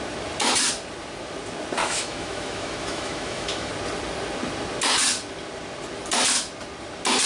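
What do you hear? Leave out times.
Pneumatic nail gun firing into the wooden box frame.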